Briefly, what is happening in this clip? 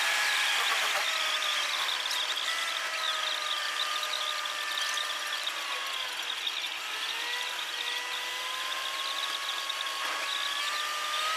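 The engine and road noise of a moving car, played back many times faster than real time, so the engine comes out as a high whine over a steady hiss. The whine glides up and down several times as the car accelerates and changes gear.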